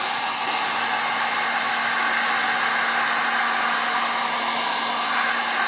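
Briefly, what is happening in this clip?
Electric heat gun running steadily, blowing hot air across wet resin: an even rush of air with a steady hum from its fan motor.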